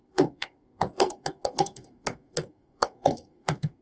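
Computer keyboard keys clicking as a sentence is typed, about fifteen separate, unevenly spaced keystrokes over a few seconds.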